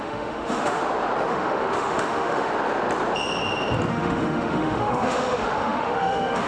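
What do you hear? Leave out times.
Squash play on a wooden court: scattered thuds and knocks of ball, racket and footsteps.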